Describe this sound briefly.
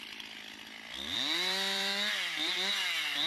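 Two-stroke chainsaw revving to full throttle in four spells and cutting, its pitch sagging briefly under load, and dropping back to a low idle in between.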